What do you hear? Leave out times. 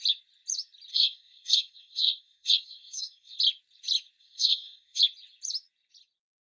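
House sparrows chirping.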